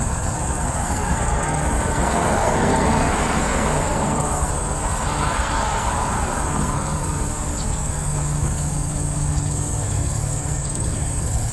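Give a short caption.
Steady high-pitched chorus of crickets over a low rumble.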